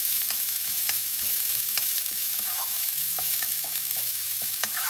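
Chopped onion, garlic and ginger sizzling in hot oil in a coated wok, with a steady hiss. A wooden spatula stirring them scrapes and taps against the pan in irregular clicks.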